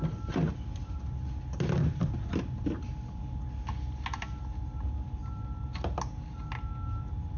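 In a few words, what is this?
power ratchet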